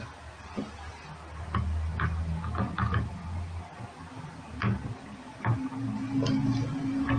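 Irregular plastic clicks and light knocks as a Kotobukiya figure is handled and pressed onto its plastic display base; the sharpest click comes about four and a half seconds in.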